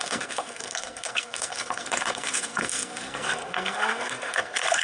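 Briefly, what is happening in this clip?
Cardboard box and packaging being handled: two short rustles.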